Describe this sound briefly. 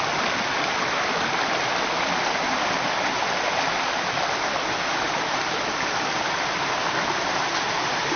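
A small rocky woodland stream flowing: a steady rush of running water, with a few faint clicks.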